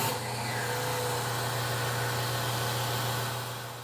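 XpressFill XF460 bottle filler running with a steady low hum and hiss as bourbon flows through its four spouts into the bottles. The sound starts suddenly and fades out near the end.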